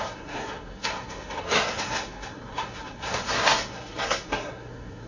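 A kitten moving about and playing, making a string of short, irregular scratchy rustles and scrapes, the loudest near the middle.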